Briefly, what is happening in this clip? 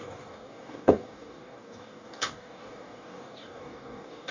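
Laundry being handled at a top-loading washing machine: scattered knocks and clicks.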